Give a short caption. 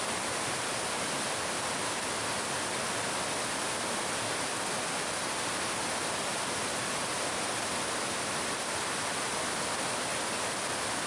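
Spring-fed river water rushing over a low rocky cascade.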